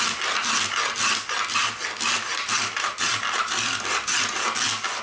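A hand tool worked back and forth over wood in a violin maker's workshop, making a steady run of rasping strokes, about two or three a second.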